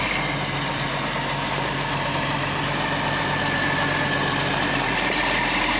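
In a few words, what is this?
tractor engine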